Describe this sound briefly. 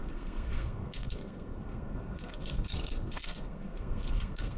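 Camping gear being handled.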